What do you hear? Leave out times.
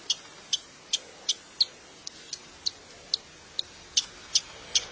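Budgerigar chick peeping from inside its cracking egg as it hatches.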